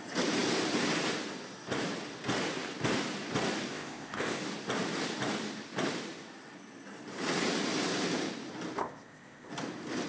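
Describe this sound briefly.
Trumpf TruPunch CNC turret punch press punching holes in sheet metal: a fast, uneven run of sharp punch strokes, broken a few times by short stretches of steadier noise.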